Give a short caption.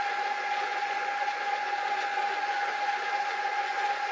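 A 40-year-old metal lathe running with its chuck spinning a brass workpiece, giving a steady motor-and-gear whine with one strong held tone.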